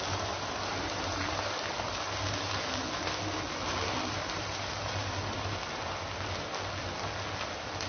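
Beaten eggs frying in a little oil in a nonstick pan, giving a quiet, steady sizzling hiss, with a faint low hum underneath.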